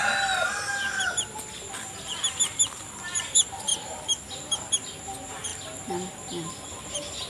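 A rooster crowing, its drawn-out call trailing off about a second in. Faint, quick, high chirps of small birds follow.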